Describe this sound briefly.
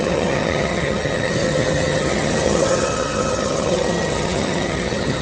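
Sullair 25 hp rotary screw air compressor running with a steady mechanical sound.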